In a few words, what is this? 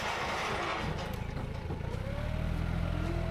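engine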